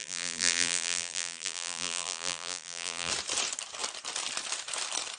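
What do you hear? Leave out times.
Plastic instant-ramen packet crinkling continuously as it is handled.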